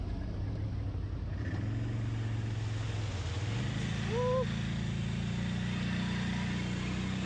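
Quad (ATV) engine running under way, its pitch climbing about three and a half seconds in and then holding higher as it revs up. A brief squeak-like note sounds just after the rise.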